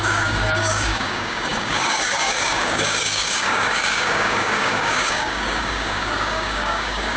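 Automatic car wash heard from inside the car: water spray and soft cloth wash strips rubbing and swishing across the windshield, swelling louder between about one and a half and four and a half seconds in.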